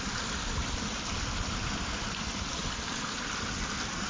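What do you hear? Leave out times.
Small rocky stream flowing, a steady rush of running water.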